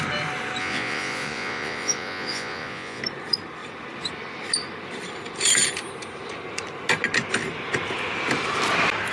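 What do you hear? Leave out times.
Sharp metallic clinks and light scrapes of a steel four-way cross lug wrench and lug nuts as a car wheel's nuts are worked.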